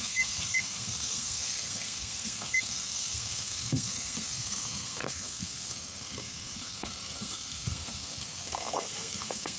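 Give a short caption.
Steaks sizzling on the grate of a charcoal kettle grill over flaring coals.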